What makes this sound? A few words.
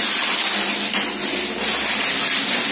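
plastic wrap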